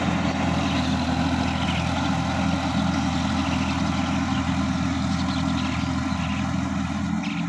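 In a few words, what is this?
tractor engine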